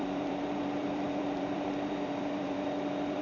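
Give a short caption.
PVS 125 V micro-cut mill running steadily under load as it grinds roasted sesame into tahini: a loud, even machine hum with a constant pitch.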